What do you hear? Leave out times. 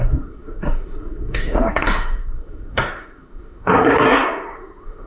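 An 1830s Kuchenreuter bellows airgun being handled and readied to shoot: a string of short clicks, knocks and thunks from its mechanism.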